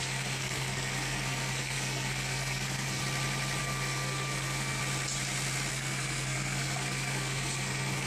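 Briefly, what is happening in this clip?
Tractor diesel engine running at a steady speed, driving the hydraulic timber crane and log grab, with a steady low hum and a faint whine.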